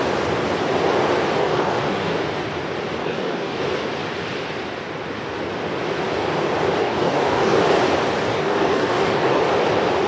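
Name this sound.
ocean waves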